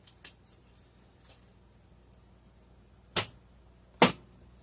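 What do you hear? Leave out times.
Paper wrapper of a stick of butter crinkling and tearing in quick rustles as it is peeled off by hand.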